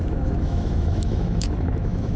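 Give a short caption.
Road traffic beside the water.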